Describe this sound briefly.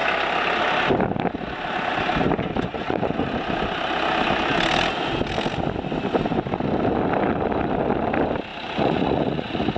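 Mahindra 475 DI tractor's diesel engine running steadily while its hydraulics tip up the loaded trolley, with a few knocks and clunks along the way.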